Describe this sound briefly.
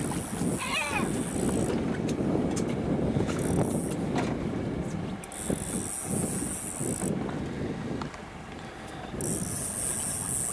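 Wind buffeting the microphone and boat noise over open sea, steady throughout.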